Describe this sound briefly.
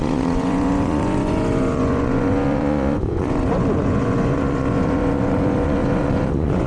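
Kawasaki Z125 Pro's 125 cc single-cylinder engine pulling away, revs climbing.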